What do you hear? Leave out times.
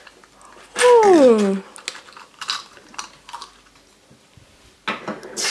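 Plastic toy capsule from a chocolate surprise egg being handled and opened: scattered light clicks of hard plastic and crinkling of folded paper.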